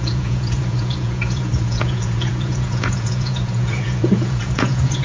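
A low steady hum, with a few faint, scattered clicks.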